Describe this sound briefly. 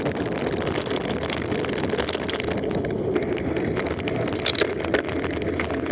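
Mountain bike being ridden along a dirt forest trail: a steady rush of wind on the microphone and tyre noise, with frequent rattling clicks and knocks from bumps.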